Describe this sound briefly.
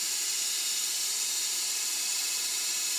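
Grizzly G0602 benchtop metal lathe running steadily under CNC control at a single speed. It gives a constant whine made of several steady tones over a strong hiss, with no change in pitch or level.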